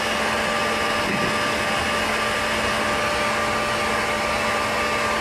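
Electric heat gun running: a steady blowing whir with a constant electrical hum.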